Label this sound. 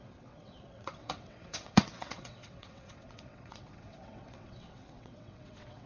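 clicks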